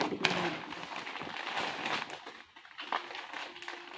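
Plastic courier mailer bag crinkling and rustling as it is handled and pulled open at its sealed top.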